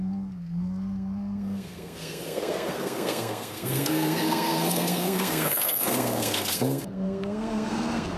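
BMW 325 rally car's straight-six engine running hard at high revs on a gravel stage, its pitch climbing and dropping with gear changes and throttle lifts. From about one and a half seconds in, a hiss of tyres sliding on loose gravel and stones joins it, and the sound shifts abruptly a few times.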